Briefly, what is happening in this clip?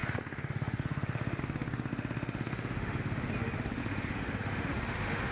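A motor vehicle's engine running steadily with a fast, regular low pulsing, heard from on board.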